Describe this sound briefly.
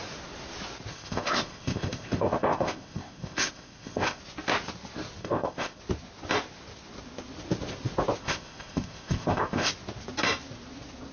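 Spelt dough being handled on a wooden work bench: irregular knocks, taps and soft slaps as pieces are set down, pressed and preshaped, with a few sharper clicks among them.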